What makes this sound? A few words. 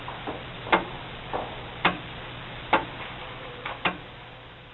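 clock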